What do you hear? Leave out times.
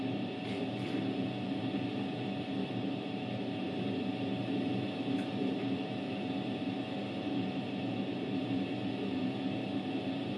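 Światowit M4 impeller washing machine washing a load: its EDA SED-110-4 motor hums steadily while the impeller churns the soapy water and laundry, with a few faint ticks now and then.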